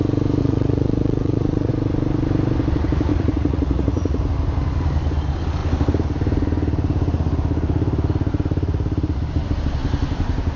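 Yamaha R15 v2's single-cylinder engine running steadily as the bike is ridden, heard through its aftermarket exhaust pipe; the exhaust pulses stand out more clearly in the middle stretch.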